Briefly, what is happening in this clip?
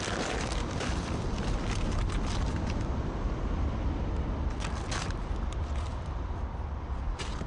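Barbecue heat beads being loaded into a metal chimney starter: the plastic bag rustles as the briquettes are poured.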